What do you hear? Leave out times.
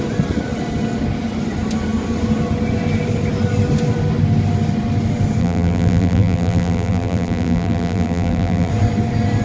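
John Deere S670 combine harvester running under load while harvesting soybeans, heard from inside the cab.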